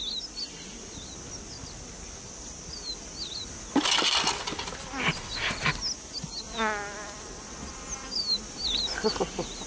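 Insects buzzing steadily with short bird chirps over grassland, broken by two sudden loud noisy bursts, about three and a half and nine and a half seconds in, and a short pitched call near the middle.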